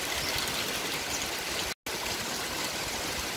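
Steady rush of running water: spring water flowing into a concrete fish pond. It cuts out completely for a moment a little past halfway.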